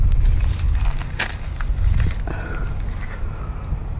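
A few scattered crackles and snaps of dry brush and leaves being stepped on or handled, the clearest one about one and a half seconds in, over a low rumble that fades early on.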